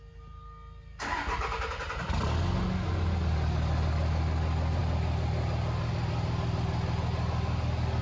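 2006 Dodge Ram 2500's 5.9-litre Cummins diesel being started on a freshly primed fuel system. The starter cranks for about a second, the engine catches with a loud burst a little over two seconds in, and it settles into a steady idle.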